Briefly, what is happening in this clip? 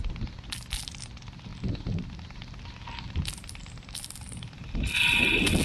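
Netafim MegaNet rotating impact sprinkler running: a string of short, irregular ticks from the rotating head.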